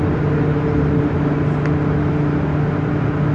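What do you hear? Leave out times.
MTR M-Train (Metro Cammell electric multiple unit) running alongside a station platform, heard from inside the car.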